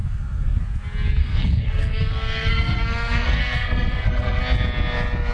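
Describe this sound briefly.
Snowmobile engine running under changing throttle.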